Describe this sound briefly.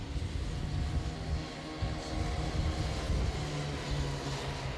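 Small go-kart engines buzzing as children's karts race around the track.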